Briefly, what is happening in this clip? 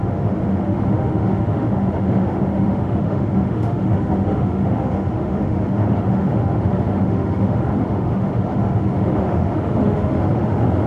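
Steady running noise of an electric passenger train at speed, heard inside the driver's cab, with a constant low hum under the rumble.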